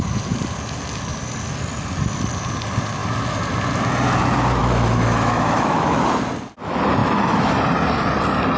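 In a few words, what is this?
road traffic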